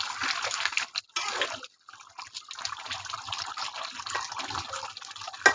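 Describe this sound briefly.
Chicken and bottle gourd curry bubbling in a metal kadai: a faint, crackling simmer with many small pops, and now and then a spatula scraping the pan as the curry is stirred.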